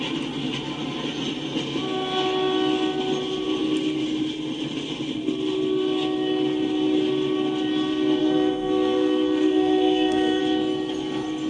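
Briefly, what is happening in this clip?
Loaded freight cars rolling past with steady wheel-on-rail clatter. A train horn sounds over it in two long blasts.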